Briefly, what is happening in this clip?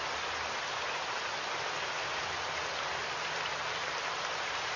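Steady, even hiss like rain or running water, with a faint low hum underneath and a few tiny clicks.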